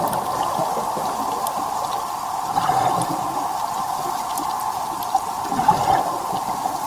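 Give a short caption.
Underwater sound of a scuba diver's regulator.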